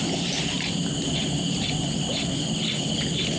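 Insects chirping steadily in the surroundings: a faint, even high trill with soft pulses recurring a couple of times a second.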